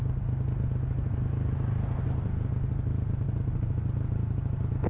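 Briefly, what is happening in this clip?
A motorbike being ridden along a road at steady speed. Its engine and riding noise make a heavy, steady low rumble that holds level throughout.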